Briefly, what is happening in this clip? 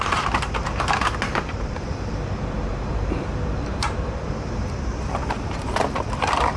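Kitchen handling sounds.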